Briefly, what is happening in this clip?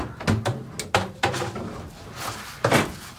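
A series of irregular knocks and clatters from plastic feed barrels being opened and handled, with a few louder bangs.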